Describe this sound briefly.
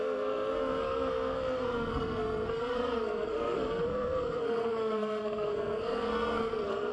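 FPV racing quadcopter's electric motors and propellers whining, heard through its onboard camera, the pitch rising and falling constantly with the throttle.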